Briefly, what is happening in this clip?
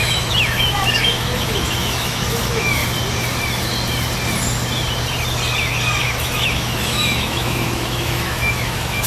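Outdoor ambience.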